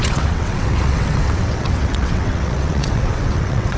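Steady rushing background noise with a low rumble, with a few faint clicks.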